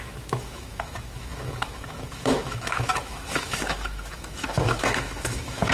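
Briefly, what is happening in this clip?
Cardboard packaging being handled: scattered sharp taps and knocks.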